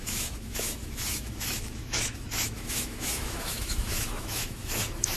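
A bristle hair brush stroked rhythmically against the microphone, a scratchy brushing at about three strokes a second.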